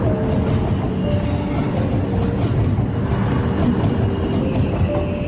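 JR Central HC85 series hybrid diesel train moving slowly past with a steady rumble, with short, faint squeals now and then.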